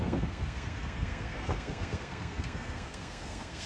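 Wind buffeting a phone's microphone outdoors, a steady rumbling noise with city street traffic underneath.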